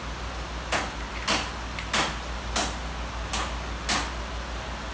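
Hex (Allen) key tightening chair-assembly bolts: six sharp clicks about half a second apart as the key is turned in the bolt heads.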